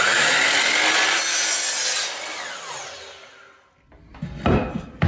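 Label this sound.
miter saw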